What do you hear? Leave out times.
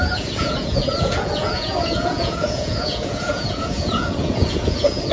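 Free-ranging domestic chickens clucking and calling, over a constant rapid high peeping.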